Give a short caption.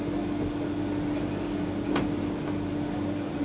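A steady low hum, with a few faint light clicks from a metal offset spatula as chocolate ganache is spread over a cake.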